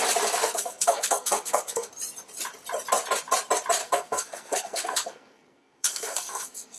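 Wire balloon whisk beating rapidly against the inside of a stainless steel mixing bowl, several clinking strokes a second, as egg-yolk sabayon thickens over a double boiler. The strokes stop for about half a second a little past halfway, then carry on more faintly.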